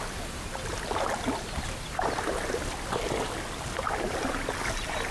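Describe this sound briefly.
Outdoor waterside ambience.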